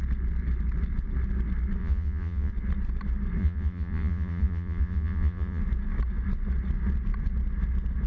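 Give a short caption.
Steady low rumble of a mountain bike riding on a rough paved lane, picked up by a seatpost-mounted camera: road vibration through the frame and tyre noise, with a few sharp rattles from bumps.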